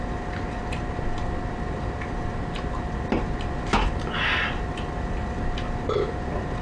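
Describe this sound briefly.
A few sharp clicks and knocks of utensils against dishes at a meal.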